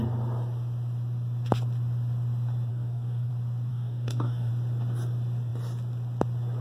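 1918 Emerson 19646 electric fan's AC motor running with a steady low hum. There is a brief rubbing sound at the start and three sharp clicks spread through it.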